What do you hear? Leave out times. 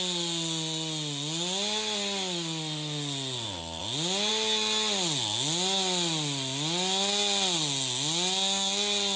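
Chainsaw engine running hard at high revs.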